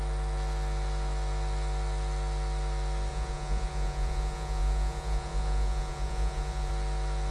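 Steady electrical mains hum with a stack of overtones, an unchanging buzz on the broadcast audio feed with no speech over it.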